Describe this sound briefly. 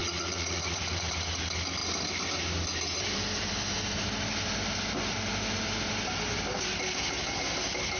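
Excavator-mounted hydraulic breakers hammering limestone in rapid, continuous blows, over the steady running of the excavators' diesel engines.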